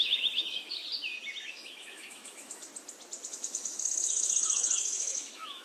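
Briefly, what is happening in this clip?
Several songbirds chirping and singing in overlapping bouts of quick high chirps and trills.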